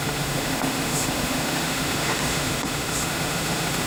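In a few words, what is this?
car engine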